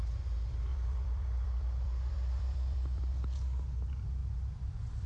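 Steady low rumble of wind buffeting the microphone, with a few faint clicks about halfway through.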